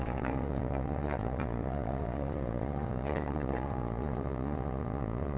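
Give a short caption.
Backhoe loader's diesel engine running steadily from inside the cab while the backhoe arm swings and digs.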